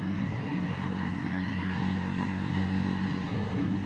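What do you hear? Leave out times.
McLaren 675LT's twin-turbo V8 idling steadily, with a few short blips of the throttle.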